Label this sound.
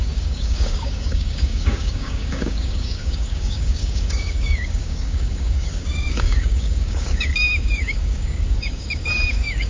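fish splash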